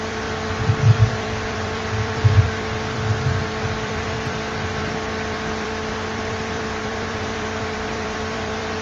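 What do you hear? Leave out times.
Steady electrical hum with several fixed tones over faint hiss.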